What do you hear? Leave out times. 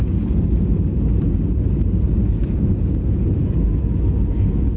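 Cabin noise of an Airbus A320 landing and rolling out on the runway with its spoilers raised: a loud, steady low rumble.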